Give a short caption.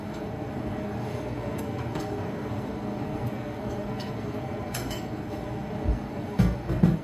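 Plates and cooking utensils clinking and knocking on the stove and counter several times.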